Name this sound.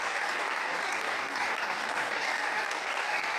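applause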